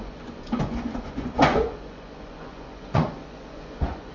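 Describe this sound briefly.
Scattered soft knocks and rustling of someone moving about and handling things.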